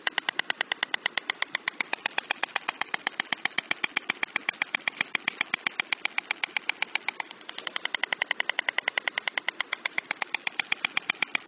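White storks clattering their bills: a rapid, even train of wooden clacks in two bouts, with a brief break about seven and a half seconds in, stopping about a second before the end. The clatter goes with a pair mating on the nest.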